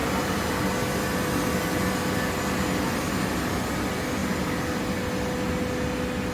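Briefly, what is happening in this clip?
Fully automatic horizontal hydraulic baler running: a steady machine hum with a steady whine from its hydraulic power unit.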